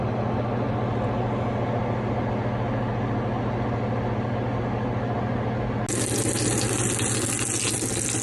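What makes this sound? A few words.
frying pan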